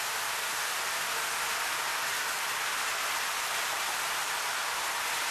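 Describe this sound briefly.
Steady, even rushing noise of the railway surroundings inside a sleeper coach, with no distinct knocks, tones or voices.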